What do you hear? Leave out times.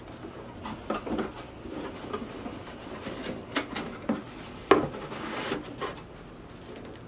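Cardboard packing box being handled and lifted: scraping and rustling of the cardboard, with a few sharp knocks scattered through.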